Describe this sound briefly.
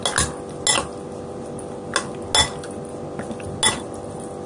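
Cutlery and dishes clinking on the table during a meal.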